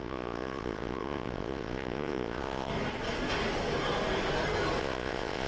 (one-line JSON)
{"title": "Montreal: Fairview Shopping center - Fairview Shopping center", "description": "equipment used: PMD660 w/ two SM58s\nThere were a lot of people.", "latitude": "45.47", "longitude": "-73.83", "altitude": "45", "timezone": "America/Montreal"}